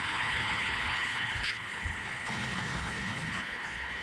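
Model diesel locomotive running as it pulls away, a steady hum with low rumble, and one sharp click about one and a half seconds in.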